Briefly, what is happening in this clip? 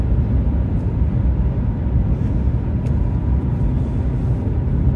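Steady low rumble of a car's tyres and engine at highway speed, heard from inside the cabin.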